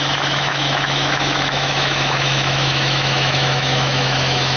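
Dodge Power Wagon truck engine running steadily under load as it drags a weight-transfer sled in a truck pull, holding an even pitch with no revving up or down.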